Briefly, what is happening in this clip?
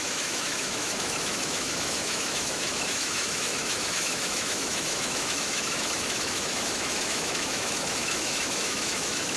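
DL2 rail draisine's engine running steadily as the draisine travels along the track.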